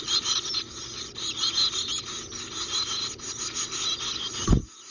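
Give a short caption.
Black-capped chickadee nestlings begging for food: a dense, continuous chorus of rapid high-pitched calls with low rustling underneath.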